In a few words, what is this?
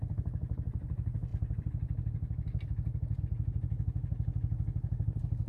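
engine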